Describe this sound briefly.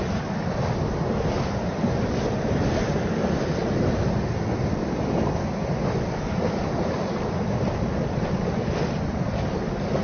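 Wind buffeting the microphone over the steady wash of shallow surf, with faint irregular ticks.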